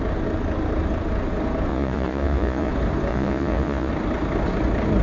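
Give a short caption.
A concrete mixer truck's diesel engine running steadily amid city street noise, with people talking.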